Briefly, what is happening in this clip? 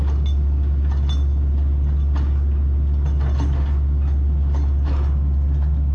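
Excavator's diesel engine running steadily.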